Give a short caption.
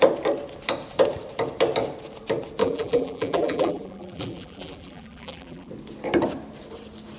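Brass water isolation valve being screwed by hand onto the boiler's threaded connection: a quick run of small metal clicks and rubs from the fitting and threads.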